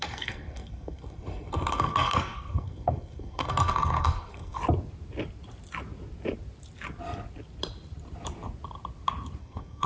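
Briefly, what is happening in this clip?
A person biting and chewing a soft, soaked cookie with whipped cream. The eating sounds come in several bursts with quieter mouth sounds between.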